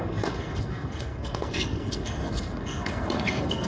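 Tennis balls struck by rackets during a doubles rally: several sharp pops a second or more apart, the loudest about half a second in, over steady background noise.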